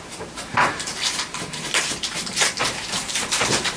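Small hard plastic parts being handled and fitted onto a figure's stand: a sharp click about a second in, another near two seconds, then a run of lighter clicks and light rustling.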